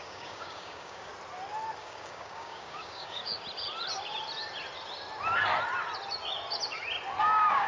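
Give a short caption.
Outdoor ambience with many short, high bird chirps and twitters over a faint steady background.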